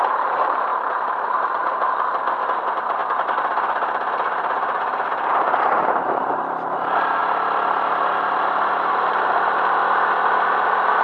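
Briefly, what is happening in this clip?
Motorcycle engine running steadily while riding at road speed on a snowy road.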